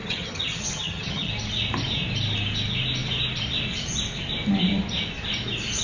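A small bird chirping rapidly and evenly, about five short high chirps a second, faint.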